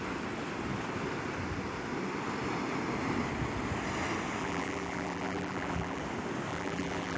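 Sea surf washing and churning around rocks on a shoreline, a steady rush that swells slightly about four seconds in.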